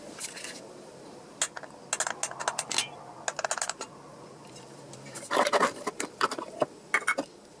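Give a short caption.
Clicks, knocks and crinkles of hands working at a bench.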